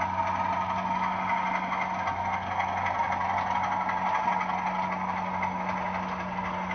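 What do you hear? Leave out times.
Bachmann 00 gauge Class 37 model locomotive running past with its train of wagons: a steady drone with a low hum and rolling wheel noise on the track.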